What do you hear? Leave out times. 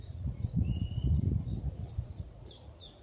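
Small songbirds singing in woodland.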